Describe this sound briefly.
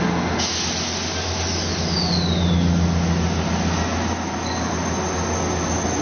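A multiple unit running past close by.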